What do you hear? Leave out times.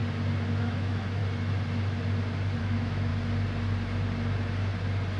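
Steady hum of an electric airport train's air conditioning and onboard equipment while it stands at a station with its doors open.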